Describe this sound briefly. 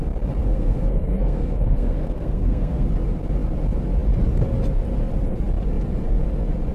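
Steady low rumble of a moving vehicle's engine and road noise, with a faint steady hum above it.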